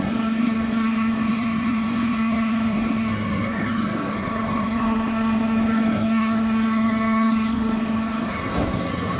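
Hydraulic baling press's power unit running: a steady mechanical hum with a whine of several held tones. A brief sharp click about eight and a half seconds in.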